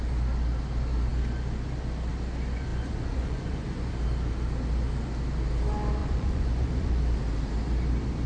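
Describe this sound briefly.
Street traffic rumbling steadily.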